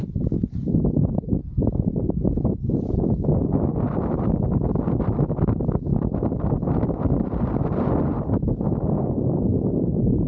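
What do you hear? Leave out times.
Snowboard sliding and carving over soft snow: a continuous, uneven scraping rush, with wind buffeting the microphone.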